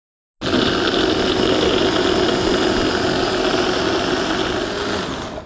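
Electric food chopper, a motor unit on a glass bowl, running steadily as it purees cooked soft vegetables into a soup base. It starts abruptly about half a second in and winds down near the end.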